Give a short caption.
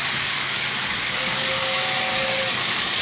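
Lionel O-gauge model train rolling past on three-rail track, a steady rumble and rattle of wheels that fades as the train moves away.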